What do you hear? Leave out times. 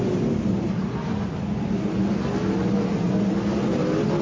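Sprint car engines racing around the dirt oval, several at once, their pitch rising and falling continuously as the cars go on and off the throttle through the corners.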